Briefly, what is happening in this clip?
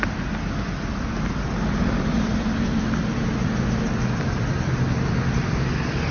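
A 1998 Corvette's 5.7-litre LS1 V8 idling steadily.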